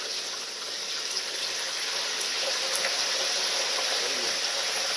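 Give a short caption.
Hot frying oil at 350 °F bubbling and sizzling as a whole turkey is lowered into a propane turkey fryer pot.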